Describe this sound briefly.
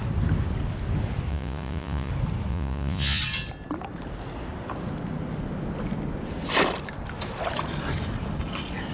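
Shallow water sloshing and splashing around wading legs and a long-handled sand scoop, with wind buffeting the microphone.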